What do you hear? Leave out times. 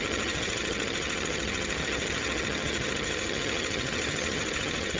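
Small electric motor and gearing of a homemade miniature toy tractor, running with a steady whir.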